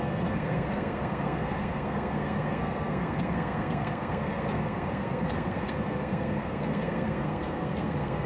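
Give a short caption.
Inside the passenger car of a JR Hokkaido 789 series limited express electric train running between stations: a steady rumble of wheels on rail, with scattered faint ticks.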